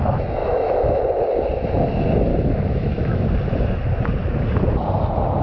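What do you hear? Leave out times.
Wind buffeting an action camera's microphone, rising and falling in gusts, over water rushing and splashing under a kiteboard as it rides across the water.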